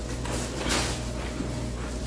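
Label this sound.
handling noise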